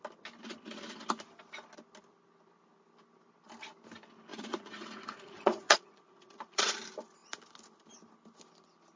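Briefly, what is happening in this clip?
Utility knife cutting faux leather along a steel ruler on a wooden cutting board: irregular knocks, clicks and short scraping strokes.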